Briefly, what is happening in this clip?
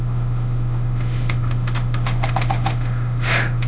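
Typing on a computer keyboard: scattered keystrokes that come in short clusters, over a steady low hum.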